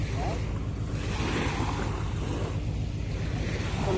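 Small waves breaking and washing up on a sandy shore, swelling louder about one and a half seconds in, with wind rumbling on the microphone.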